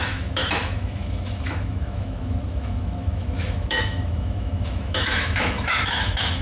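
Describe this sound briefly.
Metal serving spoon scraping and clinking against a ceramic baking dish and a plate while portions of shepherd's pie are dished out: a few separate clinks.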